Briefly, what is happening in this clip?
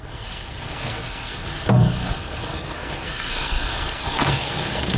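Knocks and thumps of crappie and hands against a stainless-steel fish box as the fish are sorted.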